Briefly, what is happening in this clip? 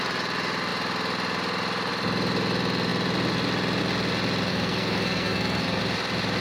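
A 2014 Power Devil lawnmower's 3.5 hp overhead-valve petrol engine idling steadily.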